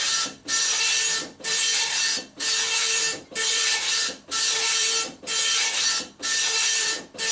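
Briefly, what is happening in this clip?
Dot matrix printer printing a graphic.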